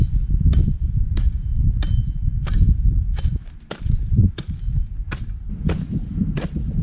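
A hand-swung blade slashing through dry weeds and dead vines, a sharp swish-and-cut about every half second, around a dozen strokes. A steady low rumble runs underneath.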